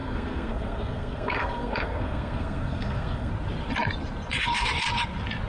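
Bicycle rolling along a paved road, a steady low rumble of wind and tyre noise, with a few short clicks or rattles twice near the start and a cluster of them about three and a half to four and a half seconds in.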